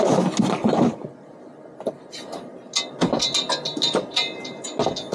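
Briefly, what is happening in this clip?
Things being handled at close range: a run of uneven clicks, knocks and light rattles as objects are moved, opened and set down.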